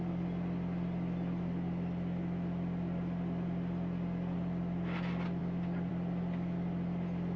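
A vehicle engine idling steadily. About five seconds in there is a short, noisy rasp.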